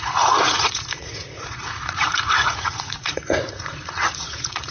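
Footsteps on a muddy riverbed littered with dry reed stalks and sticks: irregular crunches with a few sharp snaps, the loudest about three seconds in.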